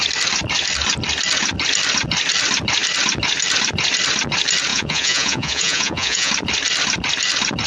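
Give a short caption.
3-ply mask earloop welding machine running.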